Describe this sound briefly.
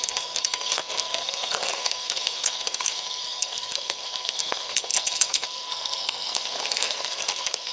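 Black plastic cable drag chain being worked by hand, its links and snap-in crossbars clicking as they are pressed shut over the cables. The small clicks come in a quick, irregular run with no steady rhythm.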